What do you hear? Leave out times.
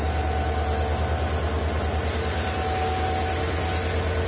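Indian Railways diesel locomotive's engine running as the locomotive rolls slowly past, a deep pulsing throb with a steady whine above it.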